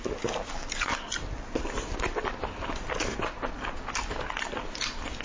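Close-miked chewing and biting of spicy grilled skewers: a steady string of irregular mouth clicks and bites.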